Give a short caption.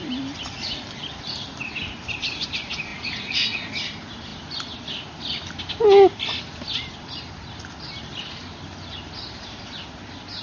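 Steady chirping of small birds, with six-week-old German Shepherd puppies play-fighting.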